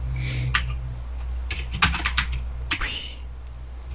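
Computer keyboard being typed on: a few scattered key clicks, bunched most closely about halfway through, over a low steady hum.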